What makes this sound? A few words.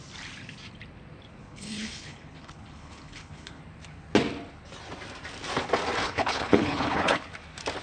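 plastic bag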